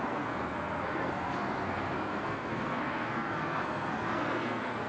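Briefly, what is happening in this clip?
Buses and road traffic running past, diesel engines humming at changing pitch over a steady roadway noise, with a few brief sharp sounds at intervals.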